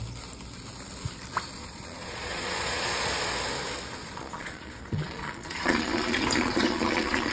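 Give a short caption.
Water poured from a plastic squeeze bottle onto wet sand and gravel in a tilted tray.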